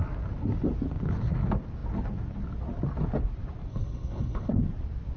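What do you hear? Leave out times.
A small catfish in the hand, croaking ('talking') as the hook is worked out of its mouth.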